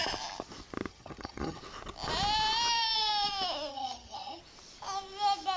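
A baby babbling: a few short sounds and knocks, then one long high-pitched squeal at about two seconds in that drops away at its end, and a run of quick babbled syllables near the end.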